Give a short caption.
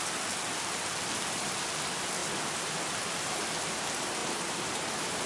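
Steady rain: an even, unbroken hiss of falling drops with no change in strength.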